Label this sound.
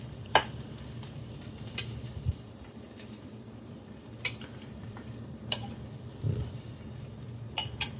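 knife on bowl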